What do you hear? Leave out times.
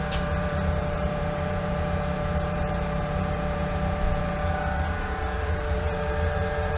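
A 1.5-horsepower Pentair SuperFlo variable speed pool pump running steadily at about 1700 RPM, a constant motor hum and whine.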